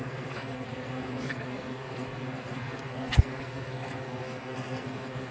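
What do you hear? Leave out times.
A steady low electrical hum.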